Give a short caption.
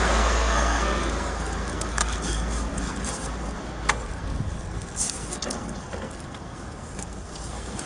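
A road vehicle passing.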